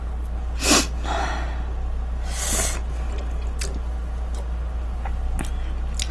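A few short breaths through the nose and light clicks of chopsticks against the dishes, over a steady low electrical hum.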